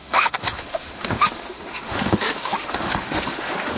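Water splashing and sloshing around a homemade foam-board raft, with irregular knocks and thuds, the loudest splash about half a second in.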